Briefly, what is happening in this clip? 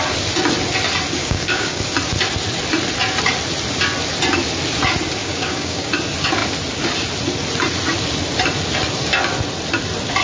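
Carrots, potatoes and onion sizzling in hot oil in a stainless steel pot, with frequent short scrapes and clicks of a spatula stirring them against the pot.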